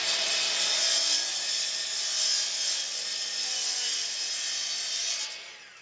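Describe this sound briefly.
Miter saw starting with a rising whine.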